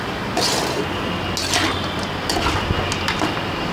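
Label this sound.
spatula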